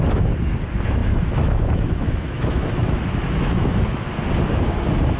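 Steady wind rumble on a moving action camera's microphone, mixed with city street traffic noise.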